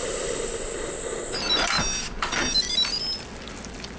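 Instant Pot pressure cooker hissing softly as the last steam escapes, the hiss stopping about one and a half seconds in. Then the steel lid is twisted open and lifted off with two clicks and brief high squeaks.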